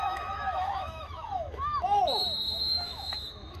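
Spectators' voices shouting, then about two seconds in a referee's whistle sounds one steady blast of just over a second, stopping play for a foul that draws a yellow card.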